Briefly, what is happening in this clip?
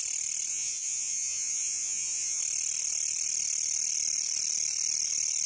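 Dense night chorus of calling insects, a steady high-pitched buzzing trill.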